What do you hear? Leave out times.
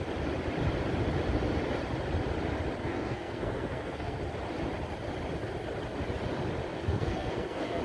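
Sea waves breaking and washing over granite shore rocks: a steady rushing surf that swells now and then as a wave hits.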